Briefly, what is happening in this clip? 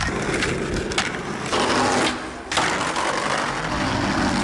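Skateboard wheels rolling over pavement and paving bricks, with sharp clacks of the board popping and landing several times.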